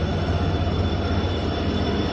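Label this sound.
diesel locomotive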